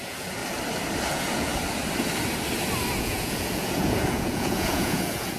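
Ocean surf breaking against a rocky shore, a steady wash that swells to its loudest about three and a half to four and a half seconds in as a wave crashes into the rocks.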